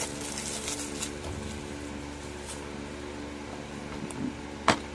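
Plastic DVD case being handled, with a few faint ticks and then one sharp click near the end as the case snaps open, over a steady low hum.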